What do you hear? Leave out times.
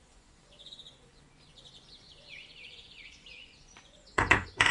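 Sharp metal clicks and knocks as a pointed tool and hands work the bearing cover loose on a vintage Miller mini air compressor's metal housing.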